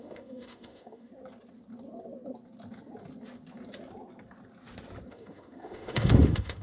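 Domestic pigeons cooing, a low repeated murmur. About six seconds in there is one loud, sudden bump.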